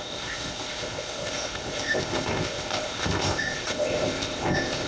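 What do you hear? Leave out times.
A heritage railway carriage rolling slowly behind a steam locomotive.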